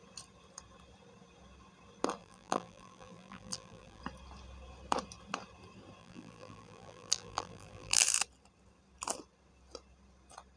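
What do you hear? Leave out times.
Close-mic eating of fried chicken and rice.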